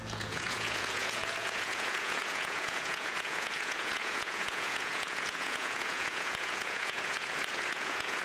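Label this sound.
applause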